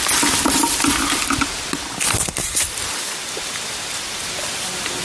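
Rustling and crackling of low bog plants being brushed and handled, with a run of short sharp clicks and snaps in the first three seconds, then a quieter, even hiss.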